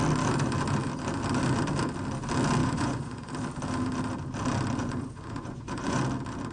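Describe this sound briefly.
Steady mechanical whirring hum of an open chairlift running, heard from a moving chair.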